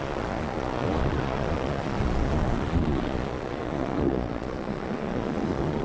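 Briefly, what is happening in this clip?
Whitewater creek rapids rushing and splashing right around a kayak.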